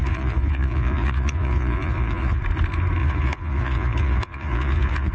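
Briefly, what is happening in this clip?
Wind buffeting and road vibration on a bicycle's seat-post-mounted GoPro Hero 2 while riding.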